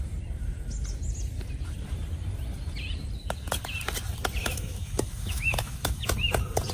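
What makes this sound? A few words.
stick tapping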